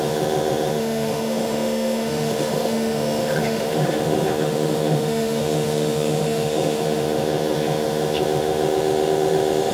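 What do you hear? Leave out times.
A small engine running steadily at a constant speed.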